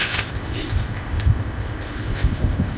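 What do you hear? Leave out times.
Woven plastic sack wrapping being torn and pulled off a punching bag by hand.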